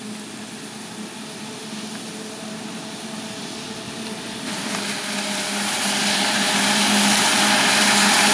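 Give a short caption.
Claas Jaguar 970 self-propelled forage harvester chopping maize, with a John Deere tractor and trailer running alongside: a steady engine drone under a wide hiss.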